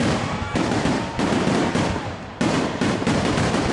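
Aerial fireworks finale: a rapid string of sharp bangs and crackles from shells bursting overhead. It eases off about two seconds in, then another dense volley breaks out.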